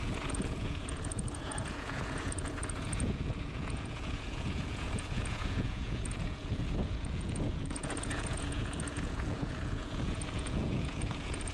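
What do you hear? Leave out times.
Wind buffeting the camera microphone and mountain-bike tyres rumbling over a dry dirt trail while riding, a steady noise throughout.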